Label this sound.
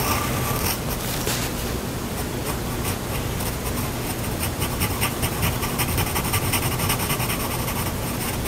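pencil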